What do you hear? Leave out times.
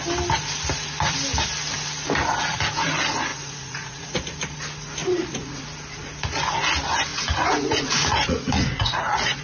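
Food sizzling in a hot pan while a spoon stirs and scrapes through it, with many sharp clicks of the utensil against the pan.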